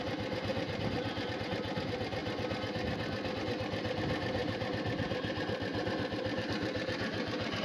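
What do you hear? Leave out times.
1974 Royal Enfield Bullet 350's single-cylinder four-stroke engine running under way at low road speed, its exhaust beating in a steady fast rhythm.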